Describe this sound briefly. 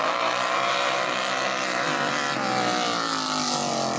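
Several racing lawn tractor engines revving as the machines lap a dirt oval, their overlapping pitches rising and falling again and again as they throttle up on the straights and ease off into the corners.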